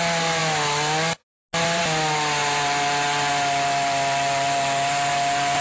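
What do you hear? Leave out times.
Two-stroke NAC chainsaw running at full throttle while cutting through logs.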